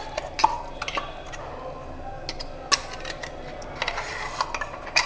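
Stainless-steel mixer-grinder jar and steel bowl clinking and tapping lightly as thick ground peanut chutney is scraped out of the jar: a scatter of single sharp clinks, a few seconds apart.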